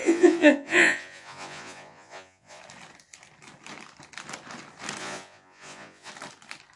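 Grey plastic mailer bag crinkling and rustling in irregular bursts as a small child's hands pull and try to tear it open. A brief voice is heard in about the first second.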